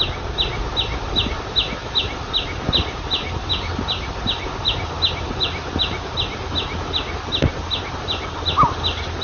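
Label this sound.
animal chirping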